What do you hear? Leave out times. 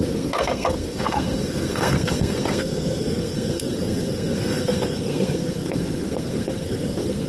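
A steady low rumble of wind on the microphone, with scattered clicks and knocks of cooking utensils and a knife on a wooden cutting board.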